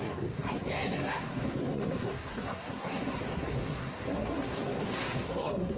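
Wind buffeting the microphone over surf washing onto a sandy, rocky shore, with a brief surge of wash near the end.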